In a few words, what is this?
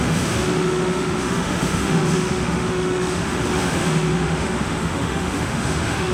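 glass furnace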